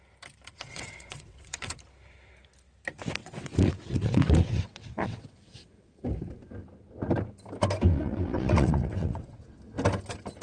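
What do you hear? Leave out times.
A large ring of keys jangling as keys are sorted and tried in the steering-column ignition of a 1986 Chevrolet Caprice Classic. Irregular knocks and clunks come in between.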